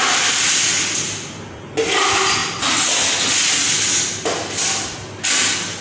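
Ice cubes being scooped and poured into a blender jar, a rattling, rushing noise in three separate pours, the last one short.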